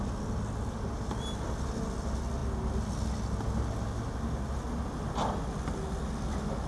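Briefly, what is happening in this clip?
Diesel engines of crawler excavators running steadily under working load, with a pitched hydraulic whine that comes and goes over the low rumble.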